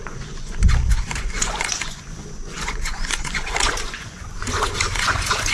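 Water trickling and sloshing with scattered small clicks and knocks, and a dull thump about half a second in.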